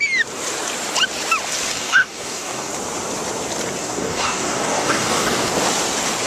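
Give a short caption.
Small waves washing up on a sandy shore, a steady rushing surf.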